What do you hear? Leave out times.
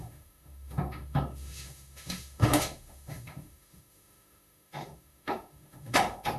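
A small screw being driven to fix a speaker into the IBM PC 5150's metal case, with irregular clicks, scrapes and knocks of the screwdriver and handled parts.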